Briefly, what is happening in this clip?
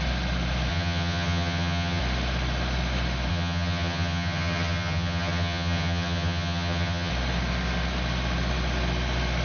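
The Case 1845C skid steer's Cummins 4BT four-cylinder diesel engine running steadily.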